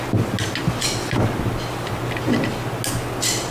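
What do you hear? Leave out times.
Light clicks and taps of small plastic and metal parts, as hands work the fire selector switch off an airsoft rifle's receiver.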